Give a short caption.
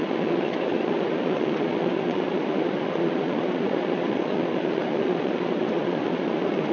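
Steady cabin noise of a jet airliner in flight, heard from a window seat over the wing: the engines and rushing air make a deep, even rush that does not change.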